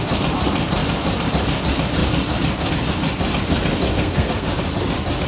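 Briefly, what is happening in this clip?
Stationary engine powering a car-wash set with a 7.5 HP air compressor, running steadily with a fast, even, rhythmic clatter.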